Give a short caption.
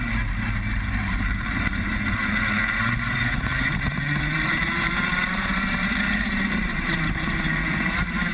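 Rotax Max 125cc two-stroke kart engine at racing speed, heard from on board. Its pitch drops and climbs back several times as the throttle is lifted for corners and opened again on the straights.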